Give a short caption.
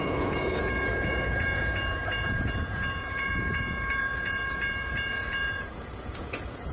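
A train passing.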